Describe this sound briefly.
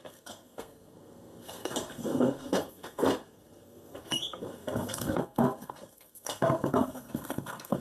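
A cardboard tube of refrigerated biscuit dough being handled, twisted and set down on a table: a dense run of knocks, taps and rustles as she tries to get it open.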